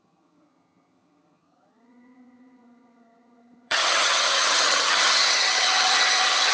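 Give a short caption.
Handheld rotary tool porting a Sea-Doo Rotax 4-tec exhaust manifold: a faint motor whine whose pitch sags under load.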